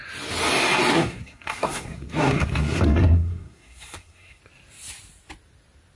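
Maple boards being handled: wood sliding and rubbing against wood in two scrapes within the first four seconds, the second with a low knock, then a few faint taps.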